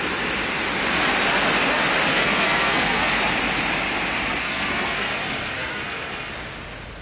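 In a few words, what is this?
floodwater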